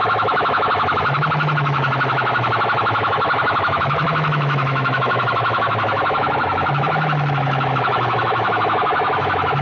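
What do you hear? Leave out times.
Banks of horn loudspeakers blaring a loud, continuous siren-like wail.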